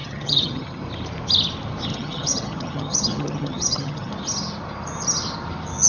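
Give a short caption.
Small garden songbirds chirping and twittering in many short high calls.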